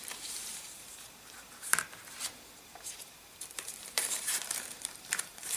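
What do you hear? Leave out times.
Mailing envelope crinkling and tearing as it is opened by hand, in several spells of rapid crackle.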